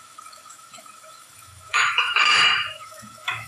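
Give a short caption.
Mash dal simmering in a pot: faint bubbling over a faint steady high tone.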